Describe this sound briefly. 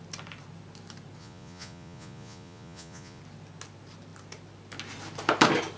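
Small scissors snipping through thin wafer paper, trimming off the ends of woven strips.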